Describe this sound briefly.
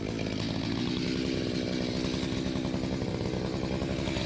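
Chainsaw cutting into the base of a silver birch trunk, the engine revving high with its pitch dipping and recovering again and again as the chain bites.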